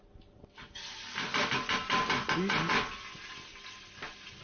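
Kitchen clatter of a plastic strainer and steel pot for about two seconds, then a steady sizzle as wet red lentils fry in hot oil at the start of lentil soup.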